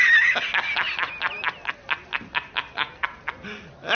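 A man's high-pitched, hysterical laugh. It opens with a shrill held cry, then breaks into a long run of quick staccato 'ha' pulses, about five a second, that fade. A second shrill laugh begins near the end.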